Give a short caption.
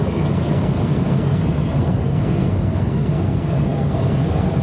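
Steady airflow noise in the cockpit of an ASK 21 glider in flight: an even low rumble with a high hiss above it.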